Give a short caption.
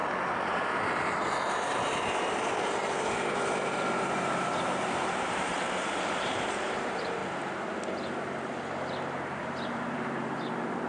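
Hawker Hurricane's Rolls-Royce Merlin V12 engine droning in flight.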